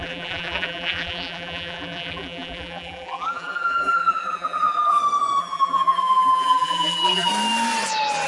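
Steady background noise with a couple of faint clicks. About three seconds in, a siren rises quickly to a high wail, then slides slowly and steadily down in pitch.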